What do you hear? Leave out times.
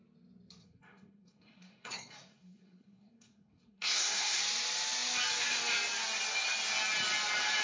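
A few sharp clicks as a disc is fitted to a handheld angle grinder.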